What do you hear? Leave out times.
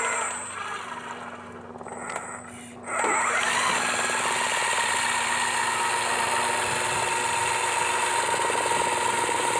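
Remote-controlled tracked aircraft tug's drive motors whining as it runs across the tarmac.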